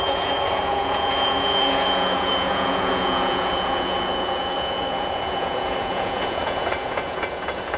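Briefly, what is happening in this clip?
Freight train passing: the 2TE116 twin-section diesel locomotive goes by first.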